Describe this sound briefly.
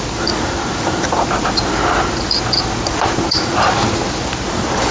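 Detail carving knife cutting into basswood: faint small clicks and short scrapes as the blade tip pries out chips between stop cuts.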